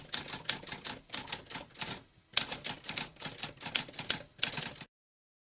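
Typewriter keys clacking in quick, irregular strokes, with a brief pause about halfway through, stopping about four and a half seconds in.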